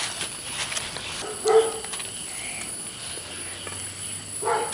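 A dog gives two short barks, one about one and a half seconds in and another near the end, after a run of light clicks.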